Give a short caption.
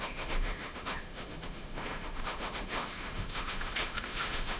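Paintbrush scratching and rubbing on textured canvas in many short, irregular strokes, faint.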